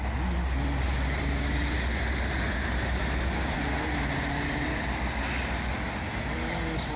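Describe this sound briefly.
Steady low outdoor rumble like distant road traffic, with a man's voice sounding long, drawn-out held notes several times, like slow chanting.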